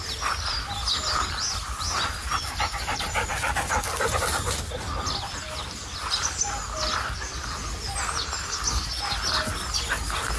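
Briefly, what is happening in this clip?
A dog panting, faint.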